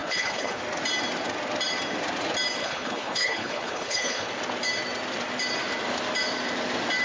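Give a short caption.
A PeruRail diesel locomotive and its passenger coaches rolling past at slow speed.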